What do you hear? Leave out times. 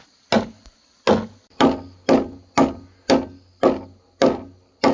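Rhythmic chopping blows on wood: a few scattered knocks.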